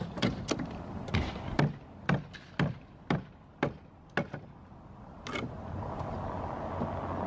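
Hammer blows on old wooden roof decking: a quick, uneven run of sharp strikes for about five seconds, then one more a second later, knocking a saw-cut section of roof board loose.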